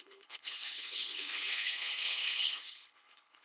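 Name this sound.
power saw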